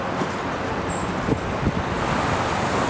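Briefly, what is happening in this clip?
City street traffic: a steady wash of cars driving through an intersection.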